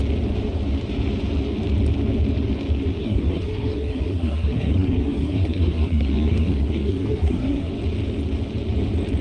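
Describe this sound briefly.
Wind rumbling over an action camera's microphone while cycling, with road noise mixed in; a steady low rumble that does not let up.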